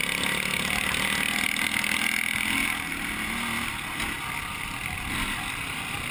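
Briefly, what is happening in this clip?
Dirt bike engine running as the bike rides along a dirt trail, with rushing noise over it.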